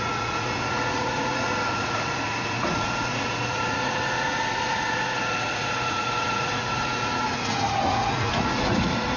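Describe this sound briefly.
A compressed-natural-gas front-loader garbage truck's engine and hydraulics revving up and down to work the lift arms, dumping a container over the cab into the hopper.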